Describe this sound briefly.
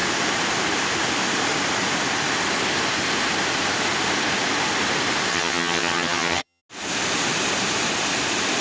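A rain-swollen creek in flood rushing down a rocky cascade and rapids: a loud, steady rush of white water.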